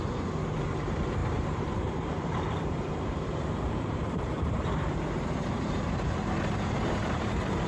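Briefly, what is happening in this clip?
Semi truck's diesel engine running steadily with a low hum, growing louder as the cab comes closer.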